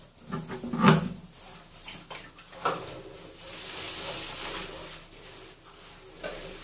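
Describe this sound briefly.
Shampoo being worked by hand into long wet hair.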